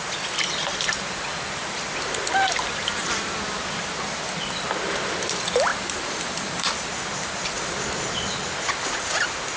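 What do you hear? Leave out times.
Australian magpie bathing in a bird bath, its wings and body splashing the water in short, irregular bursts.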